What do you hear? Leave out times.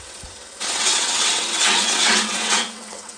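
A turning tool cutting into a spinning birch blank on a wood lathe, roughing it down: a loud, rough scraping hiss over the steady hum of the lathe.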